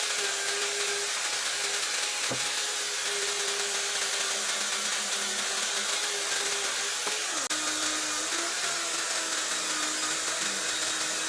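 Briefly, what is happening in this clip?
Bosch corded drill, clamped in a vise as a makeshift bench grinder, running a wire brush wheel at speed: a steady motor whine with the scratchy hiss of the wire bristles scrubbing a small metal calibration weight.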